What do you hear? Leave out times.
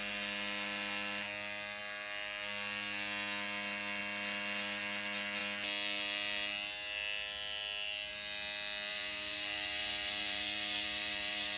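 Tattoo machine buzzing steadily as the needle works ink into skin, its tone shifting slightly a few times.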